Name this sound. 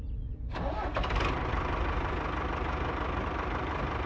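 motor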